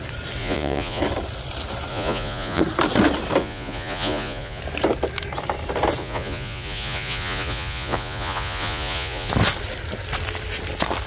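Dry fallen leaves and loose gravel crunching and crackling in irregular bursts under a 1/10-scale RC crawler truck driving over them.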